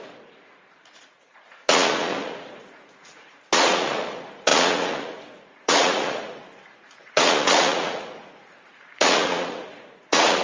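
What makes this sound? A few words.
gunfire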